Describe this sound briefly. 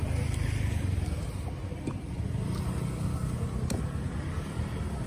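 Steady low rumble of a nearby motor vehicle engine running, with street traffic noise, broken by a few sharp knocks.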